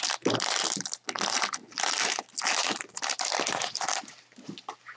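Trading-card packaging crinkling as basketball cards are handled, in a string of short rustling bursts about every half second.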